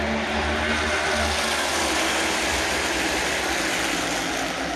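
A pack of NASCAR Cup Series stock cars racing past, their V8 engines running at full throttle in a dense, steady rumble. It is loudest in the first couple of seconds as the cars go by, then eases off slightly as they move away.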